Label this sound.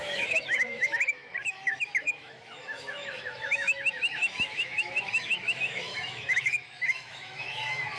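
songbird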